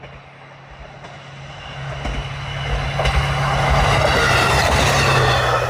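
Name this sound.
train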